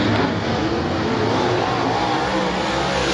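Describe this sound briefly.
Several dirt-track race car engines running loud as the cars circle the track, their pitches rising and falling.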